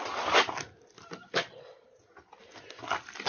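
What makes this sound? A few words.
trowel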